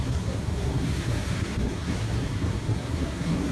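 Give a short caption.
Wind buffeting the microphone over the steady rush of lake water churned up by a moving boat.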